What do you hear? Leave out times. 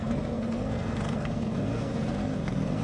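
Several motor scooters riding slowly past one after another, their small engines running steadily at low speed. Crowd voices are mixed in.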